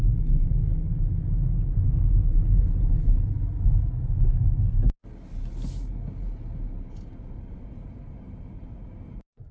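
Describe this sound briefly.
Steady low rumble of a car driving, heard from inside the cabin.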